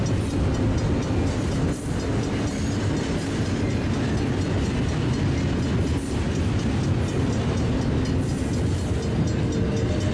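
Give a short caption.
Union Pacific double-stack intermodal train's well cars rolling past at a grade crossing.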